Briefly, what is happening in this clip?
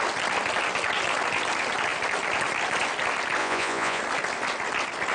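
Audience applause.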